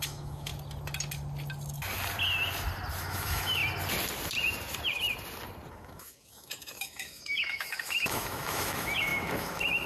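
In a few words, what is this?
tent fabric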